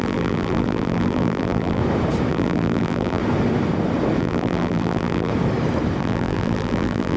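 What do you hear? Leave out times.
Steady engine drone with a constant hum, over a low rumble of wind on the microphone.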